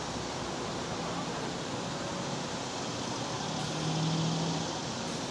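Steady outdoor background noise, an even hiss, with a faint low hum swelling briefly a little past the middle.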